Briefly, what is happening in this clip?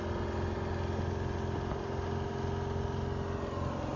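Chris-Craft W inboard marine engine in a 1941 Chris-Craft Sportsman running, heard close up in its engine compartment.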